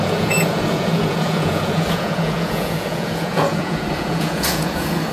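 Sub-Zero wine refrigerator running with a steady low hum after starting up on its new control board, and its control panel beeping once about half a second in as the temperature setting is pressed down. A faint click and a brief rustle follow later on.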